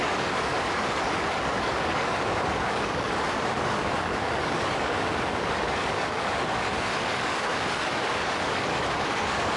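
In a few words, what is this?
firecrackers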